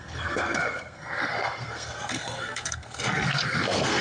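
Skateboard wheels rolling and clattering over rough concrete in uneven swells, with a few light clicks. The sound is loudest near the end as the board comes right up to the microphone.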